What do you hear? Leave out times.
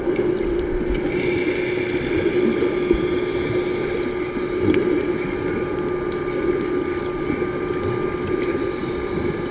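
Muffled underwater sound heard through a GoPro's waterproof housing: water moving around the camera in uneven swells over a steady low hum, with scattered small clicks.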